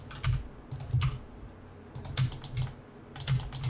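Computer keyboard keystrokes: scattered, irregular taps, some coming in quick pairs, as keys are pressed for shortcuts.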